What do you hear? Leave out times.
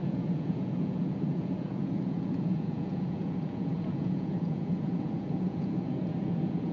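Airbus A320 passenger cabin noise heard from a window seat over the wing: a steady rumble of the jet engines and rushing air as the airliner descends on approach with its flaps extended. Faint steady tones ride over the noise.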